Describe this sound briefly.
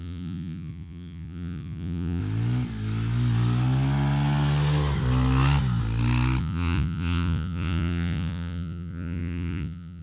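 Small dirt bike engine revving up and down again and again as it is ridden through mud, its pitch rising and falling with each twist of the throttle.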